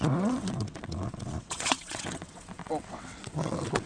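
Short, indistinct voice sounds from a man, a few murmurs and grunts rather than clear words, over low handling rumble. One short sharp noise comes about two seconds in.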